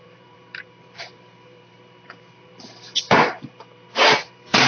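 Sealed trading-card box being opened by hand: a few faint clicks, then from about two and a half seconds in several loud rasping scrapes of cardboard and wrapping being torn.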